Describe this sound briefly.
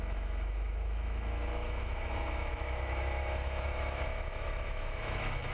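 BMW R1200RT motorcycle's flat-twin boxer engine running under way, its note rising and falling again and again as the throttle is opened and closed through a series of bends, over a steady heavy low rumble.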